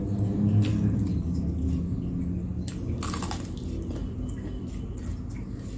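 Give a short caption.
Close-up mouth sounds of eating fried gorengan snacks dipped in peanut sauce.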